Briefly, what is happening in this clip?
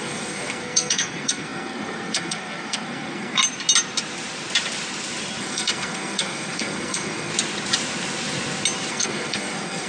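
Paper cup lid machine's mechanism running.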